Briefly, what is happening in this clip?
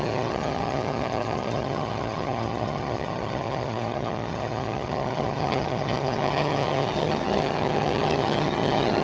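Tractor-drawn potato digger at work: the tractor engine runs steadily under load while the digger's rod-chain elevator rattles, shaking soil off the lifted potatoes.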